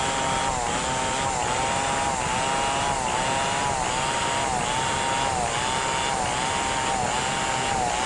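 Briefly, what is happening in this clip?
Stihl two-stroke chainsaw running at full throttle while ripping a log lengthwise, its pitch wavering as the chain bites into the wood.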